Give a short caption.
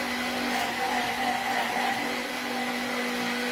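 Hand-held immersion blender running in a mug, emulsifying a whole egg and olive oil into mayonnaise.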